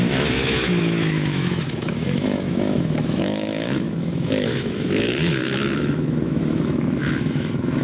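Motocross dirt bike engines revving hard, the pitch climbing and dropping again and again as the bikes shift gear and back off around the track.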